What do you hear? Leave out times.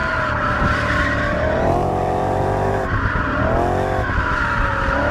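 BMW E92 M3's V8 engine revving up and down over and over through a drift, with tyres squealing, heard from inside the cabin.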